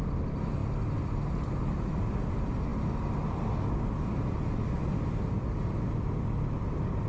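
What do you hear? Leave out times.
Subaru WRX STI's turbocharged flat-four engine heard from inside the cabin at speed, over steady road and wind noise.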